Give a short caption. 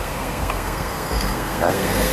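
A car passing on the road.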